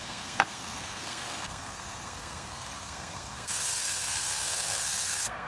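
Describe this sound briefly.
Water running from a tap into a plastic wash bucket to dilute car shampoo.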